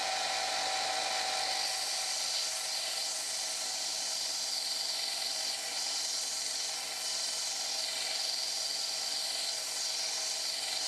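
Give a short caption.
Stationary belt sander running, with the ends of a thin steel rod held against the belt to grind them thinner: a continuous grinding hiss with a high whine.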